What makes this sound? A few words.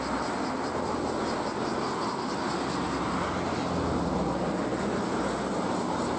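ambience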